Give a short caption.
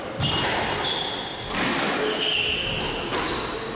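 A squash rally.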